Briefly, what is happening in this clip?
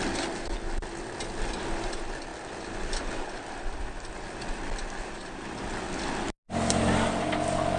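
Heavy farm machinery engines running steadily.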